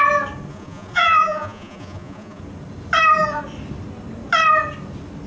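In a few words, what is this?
cat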